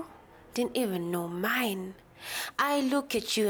The Book Cafe, Harare, Zimbabwe - More Blessings, “Kiss me good-bye…”
More Blessings, “Kiss me good-bye…”
more poems from More Blessings and Upmost at :
13 October 2012, 16:50